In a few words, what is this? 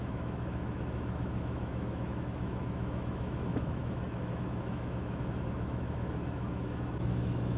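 engine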